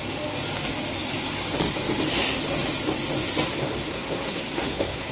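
Steady background hiss, with one faint, brief rustle about two and a half seconds in.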